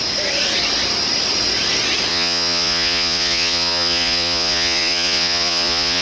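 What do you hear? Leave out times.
Late-season tsukutsuku-boshi cicadas (Meimuna opalifera) singing in a chorus from the trees: a steady high tone with many short, repeated chirps over it. The calls sound weak, as they do late in the season.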